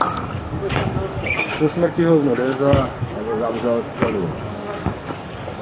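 A nohejbal ball being kicked and bouncing on a clay court during a rally: about four sharp knocks spread over a few seconds, with faint voices calling in between.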